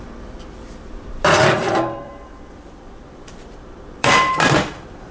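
Carbon steel skillet being taken out of a hot oven. There is a clatter of metal about one and a half seconds in, then two sharp metallic clanks near the end that ring briefly as the pan knocks against the oven rack and stovetop.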